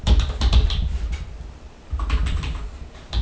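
Typing on a computer keyboard: two short runs of keystrokes with a brief pause about one and a half seconds in.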